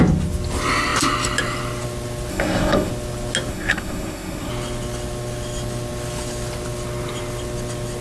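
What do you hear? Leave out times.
Hand tapping a hole in a metal part with a T-handle tap wrench: scattered light metallic clicks and clinks of the wrench and tap.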